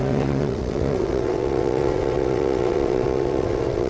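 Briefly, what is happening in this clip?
Stock car's V8 engine running hard at high revs, heard from inside the cockpit.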